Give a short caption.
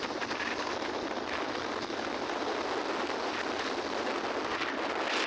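Steady rush of wind on the microphone of a moving vehicle, with the vehicle's own running noise mixed in.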